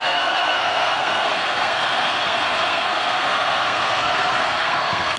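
Basketball arena crowd noise: a steady din of many voices during a free throw, with a thin high whistle-like tone in the first couple of seconds. The sound drops out for a moment just after the start.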